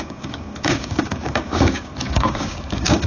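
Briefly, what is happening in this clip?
Clear plastic protective film being picked at with fingernails and peeled off: irregular sharp clicks and crackles of plastic.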